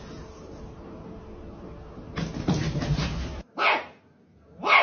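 A dog barks twice in the second half, two short sharp barks about a second apart.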